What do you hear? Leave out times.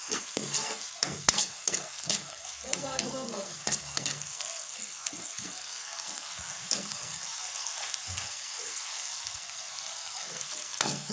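Chopped garlic, onion and tomato sizzling in oil in a frying pan while a metal spoon stirs them, scraping and clinking against the pan now and then. This is the sauté base cooking down until the tomato softens.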